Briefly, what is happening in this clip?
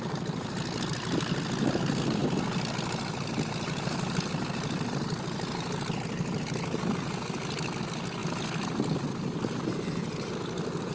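North American T-6 Texan's nine-cylinder Pratt & Whitney R-1340 radial engine running at low taxi power, the sound slowly fading as the plane rolls away.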